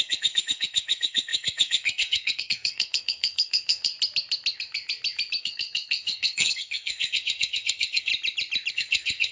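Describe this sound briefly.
Fighter lovebird giving the long 'ngekek' chatter prized by keepers.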